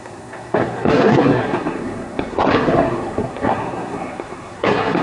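New Year's Eve fireworks and firecrackers going off: sharp bangs about half a second in, just after two seconds in and near the end, with smaller pops between, each followed by a decaying crackle.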